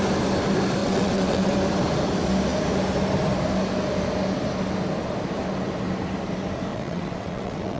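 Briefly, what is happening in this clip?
JR East E5 series Shinkansen train pulling out of the station alongside the platform. It makes a steady running noise with a low hum, and a whine slowly rises in pitch as it gathers speed.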